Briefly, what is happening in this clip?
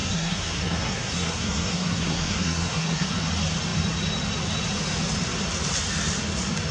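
Steady outdoor background noise: a low rumble with an even hiss over it and faint high steady tones, unchanging throughout.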